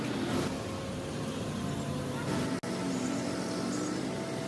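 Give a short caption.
A large vehicle engine runs steadily under street traffic noise, with voices now and then.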